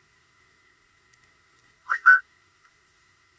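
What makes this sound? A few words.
whistle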